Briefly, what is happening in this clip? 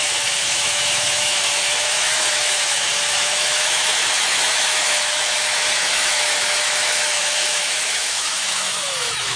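INGCO electric angle grinder running steadily with an abrasive disc grinding and sanding the steel head of a ball peen hammer: a steady motor whine under a continuous grinding hiss.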